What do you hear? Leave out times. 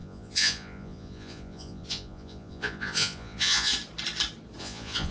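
Irregular metal clicks, clinks and light scrapes of AR-15 rifle parts being handled and fitted together during reassembly.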